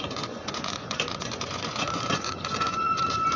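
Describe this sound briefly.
Bus and traffic noise in a bus terminal: a rough, steady rumble broken by short crackles.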